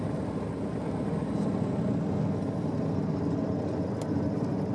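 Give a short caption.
Small aircraft's engine and propeller running steadily on final approach, heard inside the cabin.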